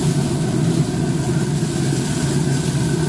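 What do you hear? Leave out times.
Traeger pellet grill running with its lid open: a steady mechanical hum.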